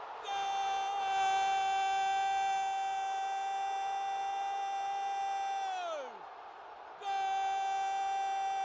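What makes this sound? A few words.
commentator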